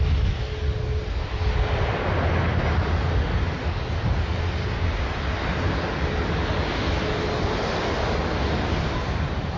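Aircraft engines running on the airfield: a continuous low rumble and roar, growing fuller about one and a half seconds in, from the Airbus A400M Atlas's four turboprops mixed with a taxiing Air Canada jet.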